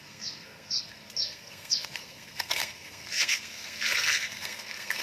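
A bird gives four short, high, falling chirps about half a second apart. A few sharp clicks and a short rustle follow, from scissors snipping napa cabbage stems and leaves.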